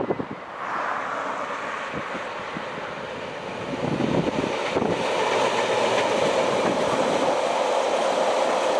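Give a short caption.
Loaded Tara Mines freight wagons rolling past on the rails.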